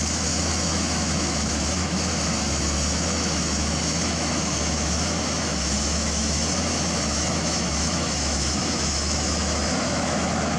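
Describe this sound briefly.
Pindad Excava 200 excavator at work, its Deutz BF06M2012C diesel engine running steadily with a low hum.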